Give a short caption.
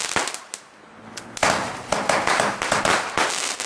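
Garden fireworks crackling and popping.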